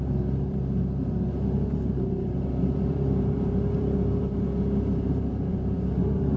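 Hitachi Zaxis 60 USB mini excavator's diesel engine running steadily under working load while the bucket digs and dumps, heard from inside the cab, with a steady whine on top that wavers slightly in pitch now and then.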